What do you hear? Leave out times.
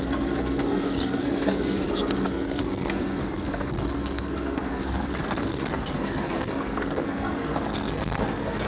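Engine of a Toyota 4x4 running under load inside the cab while driving a rough dirt mountain track, with scattered knocks and rattles from the bumpy ground.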